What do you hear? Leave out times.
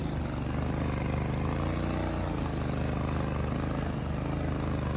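Gator-Tail XD surface-drive mud motor, its air-cooled Briggs & Stratton Vanguard V-twin running under heavy load while the prop churns thick mud and vegetation.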